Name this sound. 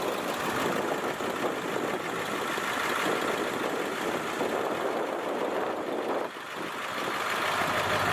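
diesel engine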